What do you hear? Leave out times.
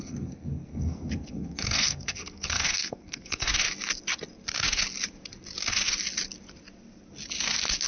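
Knife cutting through a peeled raw onion.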